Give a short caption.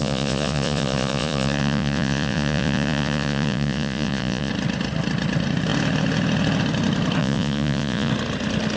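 The engine of a giant-scale Gee Bee R2 radio-controlled model racer plane running steadily on the ground, spinning its propeller.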